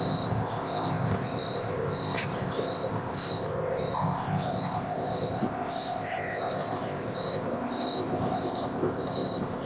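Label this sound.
chirping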